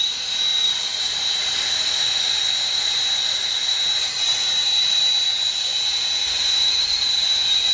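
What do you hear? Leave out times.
Brazing torch lit and burning steadily on copper refrigerant line joints.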